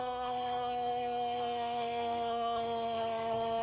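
A football commentator's long held goal shout: one unbroken, loud vowel on a steady pitch that sags slightly, cut off abruptly near the end.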